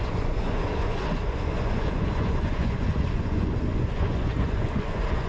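Steady wind rushing over the camera microphone of a mountain bike moving at speed, with the tyres rumbling on the road.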